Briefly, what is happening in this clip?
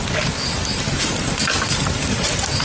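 Small wood fire crackling, with scattered sharp pops and snaps at irregular intervals.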